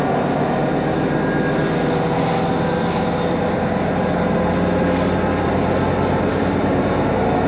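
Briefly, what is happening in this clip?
Mercedes-Benz Citaro C2 city bus idling while stationary: a steady engine hum with several whining tones over it that drift slightly in pitch, and a few short bursts of hiss.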